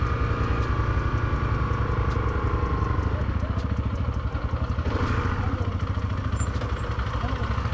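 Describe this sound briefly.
Zontes 350 single-cylinder motorcycle engine running at low speed in slow traffic, heard from the rider's seat, with a steady fast exhaust pulse.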